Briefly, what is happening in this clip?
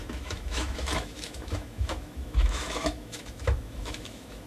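Foil trading-card packs being torn open and their wrappers crinkled by hand, with light taps and rustles of cards and cardboard being handled.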